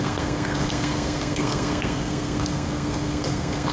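A person chewing a mouthful of tteokbokki with her mouth closed: faint, irregular wet clicks and smacks, over a low steady hum.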